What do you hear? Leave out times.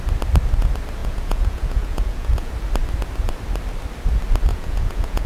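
Wind buffeting a wildlife trail camera's microphone: an uneven low rumble, with scattered sharp ticks throughout.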